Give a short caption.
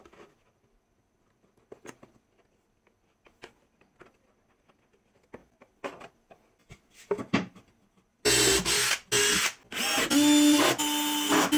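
Scattered light knocks and clicks of wooden and metal parts being handled and fitted on a workbench.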